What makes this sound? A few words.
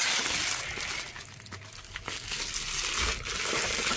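padded mailer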